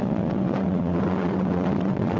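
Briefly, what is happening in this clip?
Yamaha MT-07's parallel-twin engine running through an Akrapovic exhaust while riding, heard from the helmet. The engine note holds steady.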